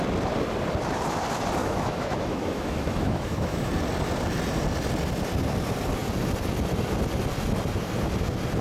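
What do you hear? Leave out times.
Steady wind noise on the microphone and road noise from riding a motorcycle through traffic, with engine and traffic sound underneath.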